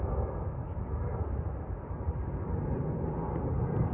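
Distant jet airliner climbing out after takeoff: a steady low rumble.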